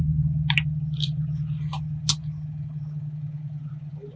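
Car engine running at low speed as the car creeps forward on wet asphalt, a steady low hum that starts suddenly and slowly fades, with a few short sharp clicks in the first two seconds or so.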